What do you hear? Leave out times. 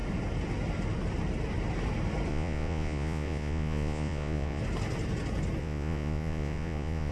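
Truck engine idling steadily, heard inside the cab, with a few clicks.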